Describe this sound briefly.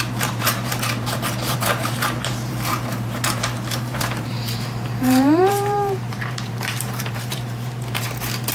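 Small scissors cutting paper: many quick, uneven snips one after another, over a steady low hum.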